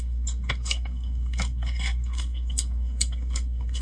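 Person chewing tteokbokki with wet mouth clicks, about three a second, over a steady low hum.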